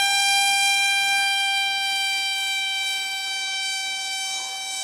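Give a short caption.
Cardboard F-22 RC airplane's motor and propeller whining overhead in flight. The pitch rises and falls as the throttle changes.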